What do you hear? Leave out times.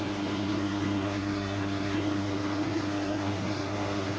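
Asphalt paver's diesel engine running at a steady speed, a loud, even drone heard close up from on board the machine.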